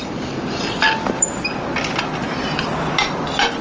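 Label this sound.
wheelchair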